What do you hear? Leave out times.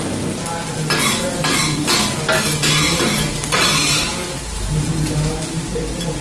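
Metal spatula scraping and clanking on a hot steel flat-top griddle as fried rice is scooped off it, over the steady sizzle of fish and vegetables frying.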